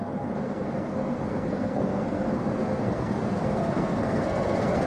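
A Class 90 electric locomotive (90005) running in along the platform with its train. The locomotive runs steadily and the wheels rumble on the rails, growing louder as it approaches.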